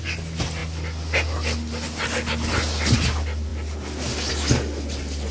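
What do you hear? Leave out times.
Two Samoyed dogs, one a puppy, play-fighting: quick breathy panting and mouthing sounds.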